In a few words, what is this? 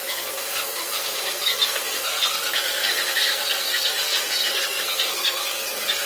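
birds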